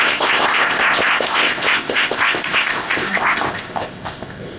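Small audience applauding, dense clapping that thins out and dies away about three to four seconds in.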